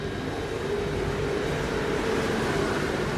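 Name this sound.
train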